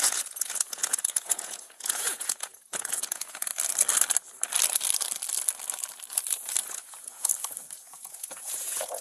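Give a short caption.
Irregular rustling and crinkling of clothing and gear rubbing close to a body-worn camera's microphone.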